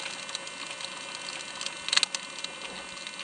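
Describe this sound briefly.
Steady mechanical hum made of several fixed high tones over a faint wash of noise, with scattered light clicks and ticks.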